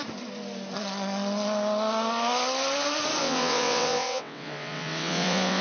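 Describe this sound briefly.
Osella PA 2000 Turbo sports-prototype race car's turbocharged engine at full throttle up a winding hill-climb course. Its pitch rises steeply again and again as it runs through the gears, with short drops at each shift and lift for the corners.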